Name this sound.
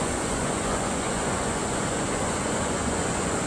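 stream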